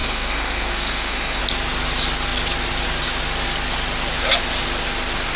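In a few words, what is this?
cricket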